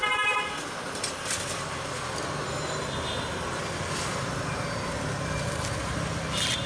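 Steady street traffic rumble with a short vehicle horn toot about half a second in, and a few sharp clicks later on.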